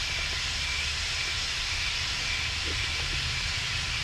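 Room tone: a steady faint hiss with a low rumble underneath, the recording's background noise.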